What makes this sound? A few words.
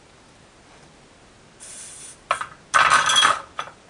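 soldering iron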